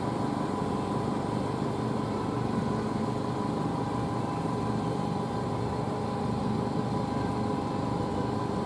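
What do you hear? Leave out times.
Diesel engine idling steadily: an even low hum with a steady high whine above it, unchanging throughout.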